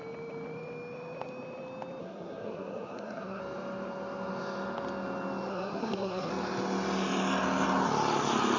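Small engine of a mini motor-trike running hard, its pitch slowly climbing and then easing off, growing louder as it comes closer and passes.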